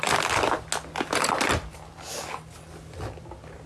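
Things being handled and rummaged through: a quick run of rustling and knocking noises in the first two seconds, then quieter handling.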